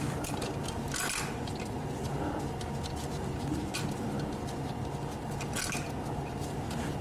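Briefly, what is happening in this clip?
Light metallic clicks and clinks of steel fuel injector hard lines and their nuts being handled and threaded on by hand.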